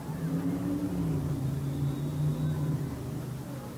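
A motor vehicle engine droning at a low pitch that shifts a little, loudest in the first three seconds and then fading.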